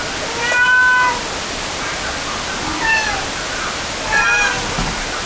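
Cornish Rex kitten meowing four times, high-pitched, the first call the loudest and longest and the later ones shorter with a falling pitch.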